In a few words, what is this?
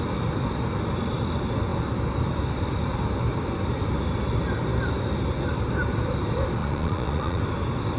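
grasshopper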